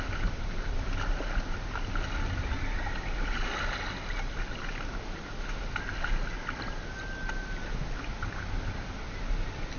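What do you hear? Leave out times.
Water sloshing and dripping around a small wooden-paddled outrigger canoe as it is paddled, with water lapping at the hull.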